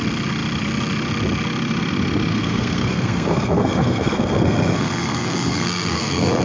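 Quad bike (ATV) engines running hard as the machines climb a steep, stony hill.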